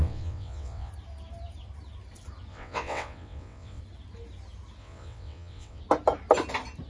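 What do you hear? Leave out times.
Chickens clucking, with a few sharp clanks and knocks as the metal lid of a wok is lifted and handled.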